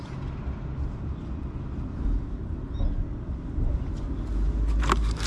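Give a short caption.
Steady low rumble of a motor vehicle engine running.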